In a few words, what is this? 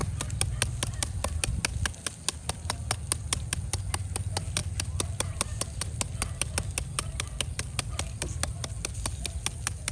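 knife chopping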